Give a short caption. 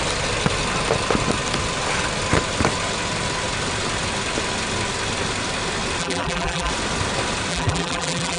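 Subaru Impreza Sport 1.6i's FB16 1.6-litre flat-four boxer engine idling.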